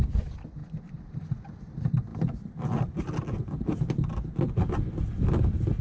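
Low, uneven rumble of noise on the phone's microphone, with scattered light clicks and taps as hands work at a plastic mud flap and its screws.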